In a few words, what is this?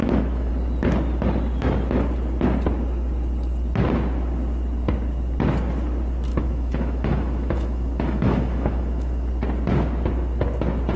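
fireworks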